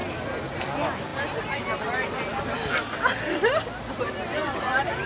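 Crowd of onlookers talking over one another on a city street, with a low vehicle engine rumble that grows stronger near the end.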